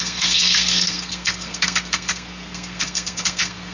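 Typing on a computer keyboard: a quick, irregular run of faint key clicks.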